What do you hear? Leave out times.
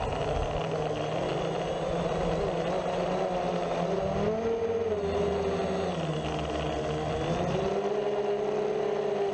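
Home-built multirotor drone's electric motors and propellers buzzing, heard from the camera on board.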